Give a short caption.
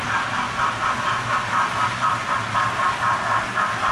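Hornby OO-gauge model trains running around a layout: a steady whirr of small electric motors with a fast, fluttering clatter of wheels on track, over a low steady hum.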